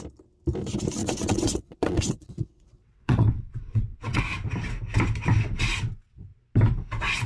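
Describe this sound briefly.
A hand tool rasping into a beech plane body with rapid back-and-forth strokes as the escapement is cut.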